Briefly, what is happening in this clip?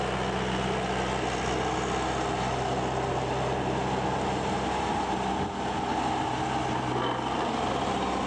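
Bobcat T300 tracked skid-steer loader's diesel engine running steadily as the machine drives and turns on gravel.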